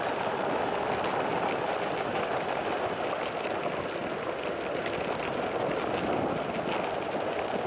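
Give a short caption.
Steady rushing noise of a mountain bike coasting fast down an asphalt road: wind over the microphone mixed with the hum of the tyres on the tarmac.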